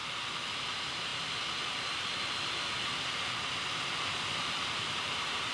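A pair of 24 V DC centrifugal blower fans salvaged from an Epson Stylus Pro 7900 printer, running at full speed with a steady rush of air and a faint high whine.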